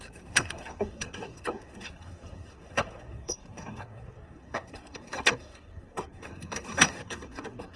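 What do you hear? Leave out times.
Metal hand tools clicking and clinking on a horn's mounting bolt and bracket as the bolt is worked loose.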